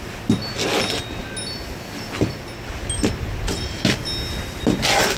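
New brown Ariat roper boots knocking on a raised platform as the wearer steps and shifts his feet: about seven irregular heel thuds, the loudest near the end.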